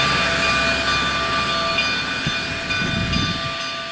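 Narrow-gauge steam locomotive standing in the yard: a few steady high tones over a low rumble, all fading out near the end.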